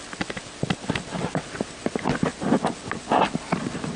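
Scattered light taps and clicks with a couple of short rustles, from cats moving about on a kitchen table close to the camera.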